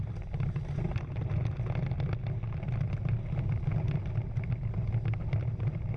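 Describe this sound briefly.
Steady low rumble of wind and rushing water as a Prindle 16 catamaran sails, with hiss and splashing of spray off the hulls.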